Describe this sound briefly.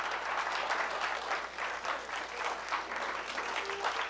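Audience applauding with dense, steady clapping and a few faint voices underneath.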